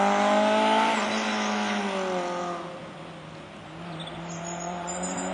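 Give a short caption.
BMW E30 3 Series slalom car's engine revving up and falling off again and again as the car accelerates and brakes between the cones.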